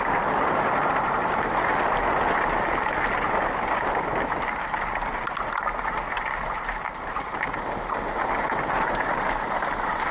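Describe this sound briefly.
Mountain bike riding over a gravel and dirt path: tyres rolling and crunching steadily.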